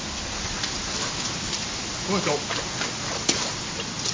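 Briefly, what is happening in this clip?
Steady hiss of a lawn sprinkler spraying water.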